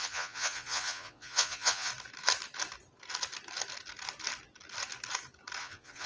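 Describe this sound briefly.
Stickerless plastic 4x4 speed cube being turned by hand: a quick, irregular run of clicking and clacking layer turns while a long last-layer algorithm is performed.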